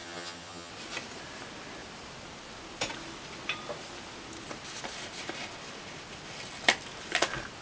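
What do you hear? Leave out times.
A few scattered soft clicks and paper crinkles from a sticker sheet being handled, over quiet room tone.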